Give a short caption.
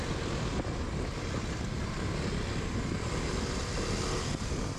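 Off-road motorcycle engine running steadily while riding a rough, stony dirt track, with a dense low rumble and scattered knocks and rattles from the bike jolting over the stones.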